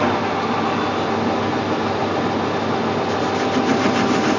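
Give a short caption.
Metal lathe running while a parting-off tool is fed into the spinning workpiece.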